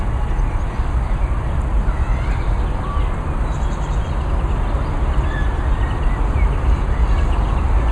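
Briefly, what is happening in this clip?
Wind buffeting the microphone in a steady low rumble, with faint songbirds chirping now and then in the background.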